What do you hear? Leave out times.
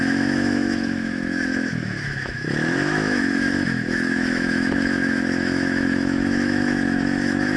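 Pit bike engine running under way, its pitch rising and falling several times as the rider opens and closes the throttle.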